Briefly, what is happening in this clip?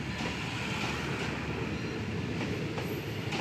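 Passenger coaches of an express train rolling past close by as it pulls out of the station, wheels clacking over the rail joints in a steady rumble.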